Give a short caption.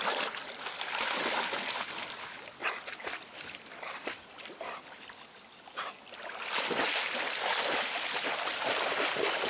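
Dog swimming, its paddling making irregular splashing and sloshing of water, louder in two stretches.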